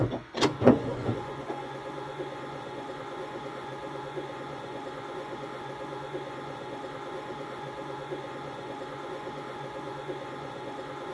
Sound effects > Objects / House appliances
COMAv-Samsung Galaxy Smartphone VCR, Rewinding VHS Tape Nicholas Judy TDC
A VCR rewinding a VHS tape.
vhs, rewind, vcr, tape, Phone-recording